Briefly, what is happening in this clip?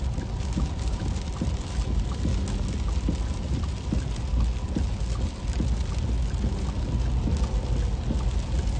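Heavy rain hitting a car's windshield and body, heard from inside the cabin while driving, over a steady low road rumble.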